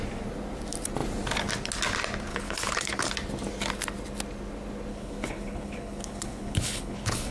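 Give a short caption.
Glossy sticker sheet crinkling and crackling in irregular bursts as fingers handle it right at the microphone and peel stickers off the backing, over a steady low hum.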